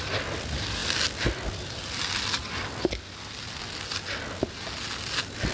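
Dry, gritty sand-and-cement mix pouring through fingers onto a heap: a steady gritty hiss with a few sharp ticks of small stones, and hands pressing into the heap near the end.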